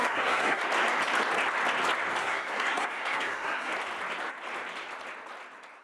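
Audience clapping and applauding, with a brief cheer at the very start; the applause dies away over the last couple of seconds and stops.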